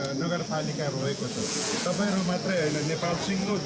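A man's voice speaking over a steady background hiss.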